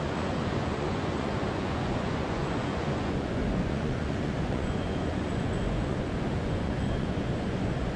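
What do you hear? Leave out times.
Mountain stream rushing over boulders and small cascades: a loud, steady wash of water.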